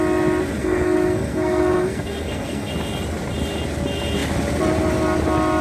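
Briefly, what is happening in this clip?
A diesel locomotive and its train passing close by, with a steady running rumble.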